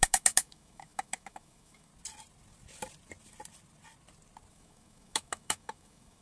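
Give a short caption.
Carving gouge driven into wood by quick, light mallet taps, in runs of rapid sharp knocks with short pauses between them, cutting out the curved ridges of a wooden conch.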